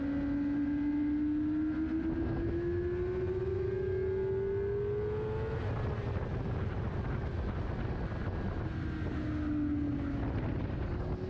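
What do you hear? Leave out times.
Suzuki GSX-R 600 inline-four with an Akrapovic full exhaust running hard at high revs on track, its engine note rising and falling in long, slow sweeps, under heavy wind rush.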